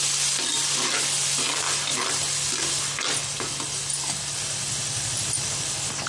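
Perforated metal ladle scraping and stirring ground onion-spice masala frying in oil in a clay pot, over a steady sizzle: the raw masala being fried. The strokes come about twice a second, with one sharp knock about three seconds in, then the stirring eases and the sizzle carries on quieter.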